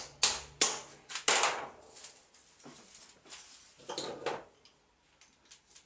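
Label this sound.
wooden hoop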